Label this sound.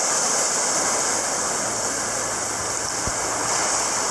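waves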